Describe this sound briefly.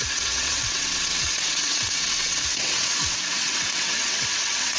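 Boneless chicken pieces dropped into hot oil and sizzling steadily as they fry in a nonstick frying pan, stirred with a spatula. The sizzle swells as the chicken goes in.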